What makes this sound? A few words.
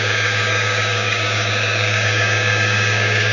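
kitchen machine motor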